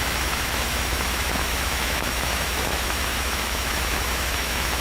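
Steady hiss and low hum of an old film soundtrack, with a faint high whine and a few faint clicks.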